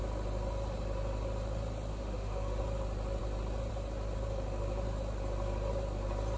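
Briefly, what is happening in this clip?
Heavy diesel engines idling steadily: a JCB backhoe loader with a Swaraj tractor beside it, a deep rumble with a constant hum.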